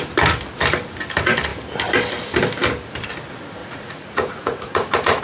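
Hard plastic parts of a disassembled Nerf Ultra 2 blaster clicking and knocking as they are handled, in irregular light taps with a quick cluster near the end.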